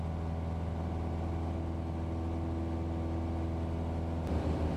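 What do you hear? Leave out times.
Cessna 172's piston engine and propeller heard from inside the cabin, running as a steady drone while climbing out after takeoff.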